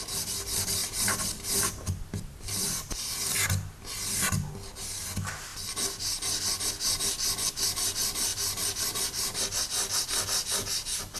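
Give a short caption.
Charcoal stick scratching and rubbing across drawing paper in quick, repeated hatching strokes.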